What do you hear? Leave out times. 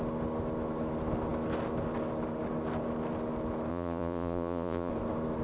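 A small boat's outboard motor running at a steady cruising speed, with the rush of the hull through the water.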